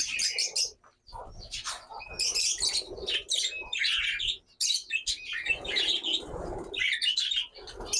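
A flock of budgerigars chirping and squawking, many short high calls overlapping, with a flurry of wing flapping about five seconds in.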